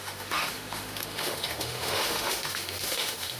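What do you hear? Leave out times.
Excavator engine running, its pitch shifting a few times, under almost constant clinking and clattering of broken concrete and brick rubble falling and knocking together.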